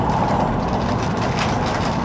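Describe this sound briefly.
Tohoku Shinkansen train running, heard from inside the carriage: a steady rumble and rolling noise with scattered light clicks.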